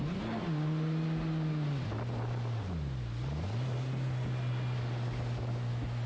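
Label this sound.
jet boat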